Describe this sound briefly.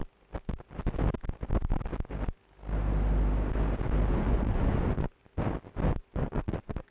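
Loud rushing wind-and-water noise picked up by the onboard FPV camera of an RC sailboat under way, broken by frequent brief dropouts.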